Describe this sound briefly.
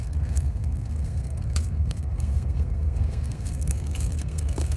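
Scattered light crackles and rubbing, like a hand-held camera being moved close against rusty rail, over a steady low rumble.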